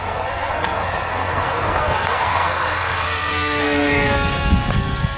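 Electric motor and propeller of a radio-controlled model glider running as it flies past, a whine whose tones fall in pitch a little after the middle as the model passes.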